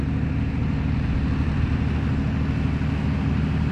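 International Harvester farm tractor's engine running steadily at low speed as the tractor rolls forward, with an even, unchanging note.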